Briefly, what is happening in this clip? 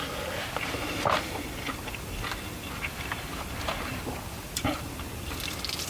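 A person biting and chewing corn on the cob: a scattering of small crunches and clicks.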